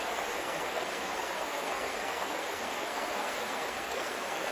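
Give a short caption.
Soft, steady rush of flowing water, like a stream, as an unbroken relaxation background.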